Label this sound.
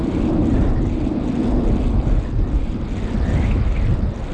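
wind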